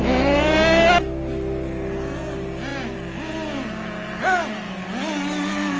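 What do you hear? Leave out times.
Radio-controlled model cars' motors revving in short bursts, the whine rising and falling in pitch.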